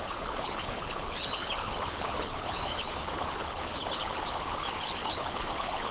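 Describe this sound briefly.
Birds chirping and singing over the steady rush of running water.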